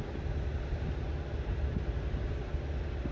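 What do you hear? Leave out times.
Strong sea wind buffeting the microphone with surf on a rocky shore: a steady, heavy low rumble under an even rushing noise.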